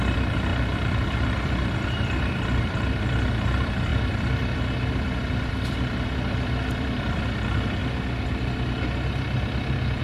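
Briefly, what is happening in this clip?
Heavy diesel engine idling steadily: a low, even drone that holds without revving, with a few faint clicks of work on the trailer.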